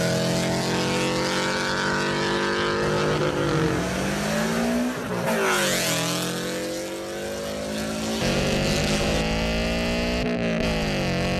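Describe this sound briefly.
Toyota 86's flat-four engine through an aftermarket dual-tip exhaust, accelerating hard: the note climbs steeply several times and drops sharply at each gear change.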